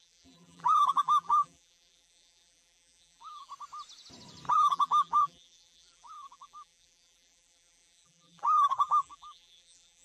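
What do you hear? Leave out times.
Zebra dove (perkutut) cooing.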